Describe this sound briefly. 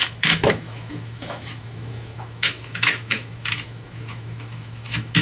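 Irregular metallic clicks and taps of hand tools and small metal parts being handled while a window-lift motor and its plate are bolted onto a mini mill's lead-screw end, over a faint steady hum.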